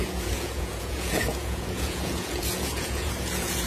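Steady background hiss with a low hum: room tone, with a faint tap about one and a half seconds in.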